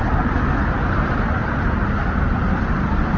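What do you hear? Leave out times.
Road traffic on a wide multi-lane road: a steady hum of cars going past.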